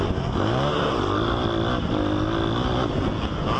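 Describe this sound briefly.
Onboard sound of a Honda CRF230's single-cylinder four-stroke engine under hard riding, its pitch climbing and dropping again and again as it revs up through the gears and the throttle is rolled off.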